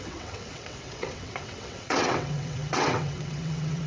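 Onions, cooked soft in hot oil in a metal kadhai, sizzling faintly, with two loud scrapes of the metal spatula against the pan a little after two seconds in and again about a second later.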